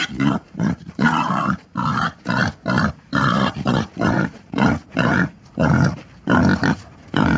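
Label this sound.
wild boar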